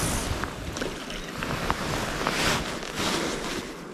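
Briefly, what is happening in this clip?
Gusting wind on the microphone over the wash of water, swelling and fading.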